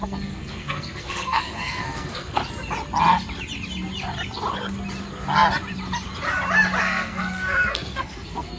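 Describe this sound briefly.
A flock of chickens clucking and calling while they peck at scattered grain, with a rooster crowing a couple of times.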